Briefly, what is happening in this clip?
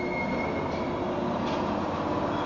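JR 115-series electric train pulling into a station platform, its running gear giving a steady rolling rumble.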